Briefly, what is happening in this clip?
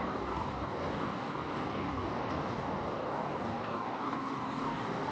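Steady city street traffic noise: cars, buses and Sirio trams going by.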